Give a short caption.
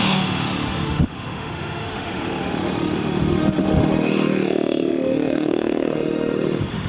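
Road traffic passing close by: vehicle engines and tyres swell and fade.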